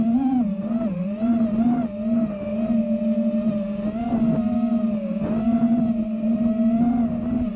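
6S FPV quadcopter's brushless motors and propellers buzzing steadily in flight, the pitch wavering slightly up and down.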